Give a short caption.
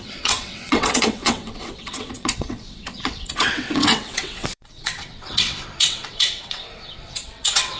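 Irregular metallic clinks, taps and knocks of hand tools and metal parts being handled: a spanner and the white steel wall-mount brackets and fittings of an air-conditioner outdoor unit, with its rubber anti-vibration feet being bolted on.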